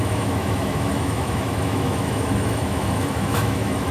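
Steady low rumble of a kitchen extractor fan over a gas stove. A metal spatula gives a light click against the stainless steel frying pan about three and a half seconds in.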